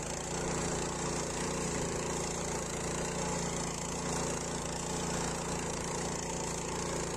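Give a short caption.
Walk-behind power weeder's small engine running steadily as its rotary tines churn the soil between crop rows.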